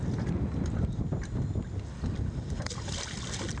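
Wind rumbling on the microphone out on open water, a steady low buffeting with no engine note, and a brief higher hiss about three seconds in.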